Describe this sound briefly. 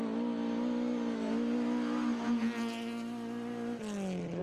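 Rally car engines at high revs through a corner in two separate passes.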